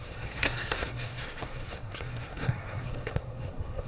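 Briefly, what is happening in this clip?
Paper bills and a clear plastic binder pouch rustling and crinkling as cash is slipped into the pouch.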